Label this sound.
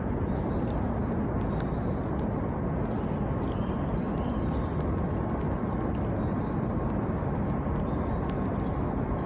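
songbird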